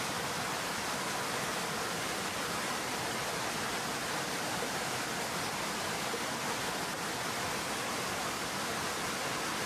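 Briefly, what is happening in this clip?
A rocky stream rushing in a steady hiss.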